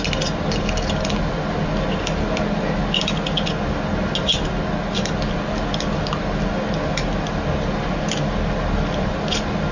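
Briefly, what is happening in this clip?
Irregular sharp metallic clicks and clinks of a storeroom-function door knob lockset being handled and its parts worked by hand, over a steady low hum.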